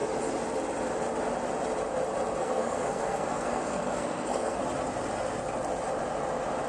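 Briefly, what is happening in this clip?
Massey Ferguson tractor engine running steadily under load, driving a PTO forage chopper that is cutting napier grass and blowing it through its spout.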